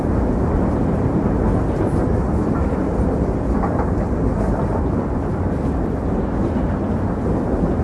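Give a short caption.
A train running: a steady, muffled rumble with a few faint clicks now and then.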